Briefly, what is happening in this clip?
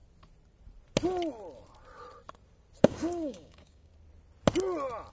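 Hatchet chopping into a rotten log.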